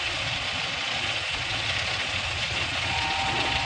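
Tomatoes and spice masala frying in oil in a non-stick kadai over a low-to-medium gas flame, a steady soft sizzle with no stirring.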